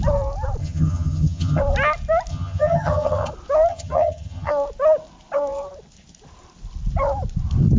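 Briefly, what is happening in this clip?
Rabbit hounds baying as they run a rabbit.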